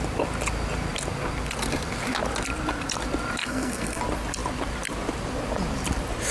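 Close-up mouth sounds of a person chewing fried battered meatball slices, with many sharp wet clicks and smacks. A short hissing noise comes near the end.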